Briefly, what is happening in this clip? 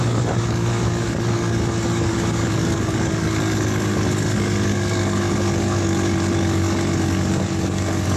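Engine of an open-sided off-road vehicle, heard from on board, running steadily while it drives along a bumpy dirt track, its pitch drifting a little as the speed changes.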